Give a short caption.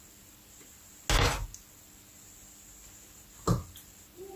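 Metal ladle clinking against a stainless steel pot and glass jars while hot strawberry jam is ladled into the jars.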